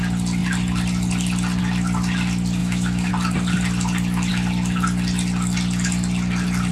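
Low steady hum with faint scattered ticks and rustles from a snake being handled against clothing.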